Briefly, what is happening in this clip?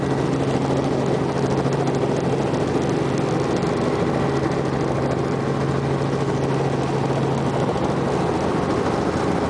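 Robinson R44 Clipper II helicopter heard from inside the cabin: the steady drone of its six-cylinder Lycoming piston engine and rotors, a constant low hum under a dense rushing noise, unchanging throughout.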